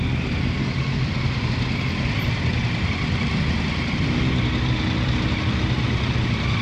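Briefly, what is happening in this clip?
A line of motorcycles riding slowly past one after another and pulling up, engines running at low revs.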